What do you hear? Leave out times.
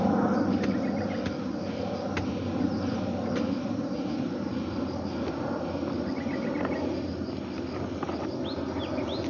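Fuel gurgling as it is poured from a plastic jerrycan into a backpack brush cutter's tank.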